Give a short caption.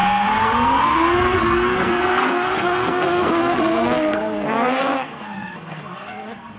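Drift cars sliding through a corner: engines held at high revs, their pitch rising and falling with the throttle, over the screech of tyres.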